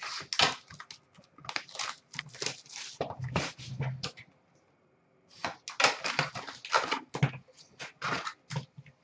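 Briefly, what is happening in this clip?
Trading-card packs and cards being handled: crinkling wrapper and paper rustles in irregular bursts.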